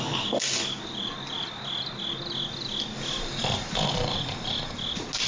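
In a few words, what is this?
cricket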